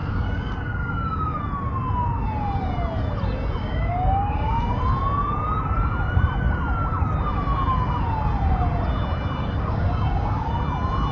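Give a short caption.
Fire truck sirens.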